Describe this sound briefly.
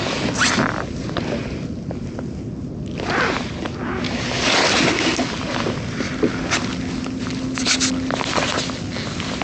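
Several short rasping scrapes and rustles of handling noise from a fishing rod, reel and dry-suit fabric.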